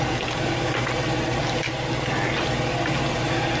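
Wooden spoon stirring a thick vegetable mash in a stainless steel pot, with scattered clicks and scrapes of wood on metal, over a steady mechanical hum from a running appliance.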